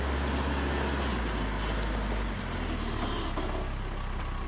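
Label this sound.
telehandler engine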